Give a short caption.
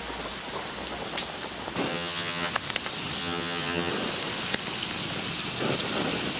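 Pieces of pork offal sizzling on a hot grill.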